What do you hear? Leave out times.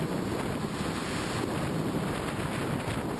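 Loud, steady wind noise from air rushing over the hang glider's wing-mounted camera microphone in flight.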